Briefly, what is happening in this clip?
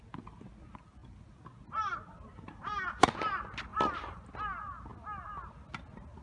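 A tennis serve.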